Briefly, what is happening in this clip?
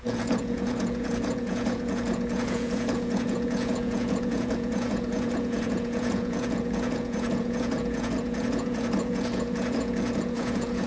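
Sailrite Ultrafeed sewing machine driven by its WorkerB Power Pack motor at the lowest speed setting with the pedal fully down, stitching through four layers of Sunbrella fabric at about 140 stitches per minute. A brief tap comes first.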